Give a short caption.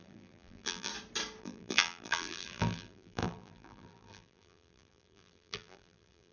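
Metal colander of drained spaghetti knocking against a stainless steel sink.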